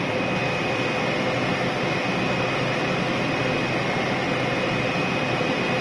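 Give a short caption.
Passenger ship's engines and on-board machinery running steadily: a loud, even drone with a thin, high steady whine over it.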